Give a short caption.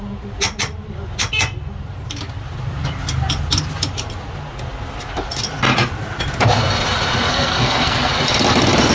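Metal lathe chuck being tightened with its key: a few sharp metallic clicks and knocks.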